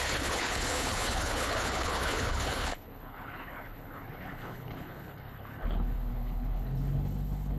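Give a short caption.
Concrete conveyor truck running steadily under load, with a constant low engine hum and wet concrete pouring from the conveyor's discharge tube onto the slab.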